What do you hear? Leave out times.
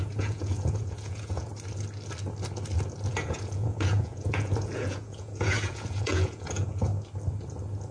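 A metal spoon stirring thick tomato meat sauce in a stainless steel pot, with scattered clinks and scrapes against the pot, over a steady low hum.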